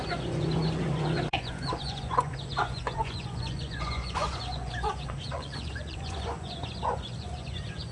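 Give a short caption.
A flock of free-range chickens and roosters clucking, with many short chirps, as they feed on scattered grain.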